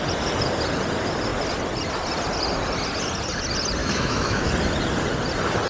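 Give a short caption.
Steady wind buffeting the microphone, mixed with surf washing onto the beach.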